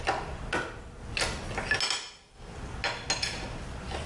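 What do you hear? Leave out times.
Shop press pressing a small bushing driver onto a bronze bushing in a transmission input drum hub.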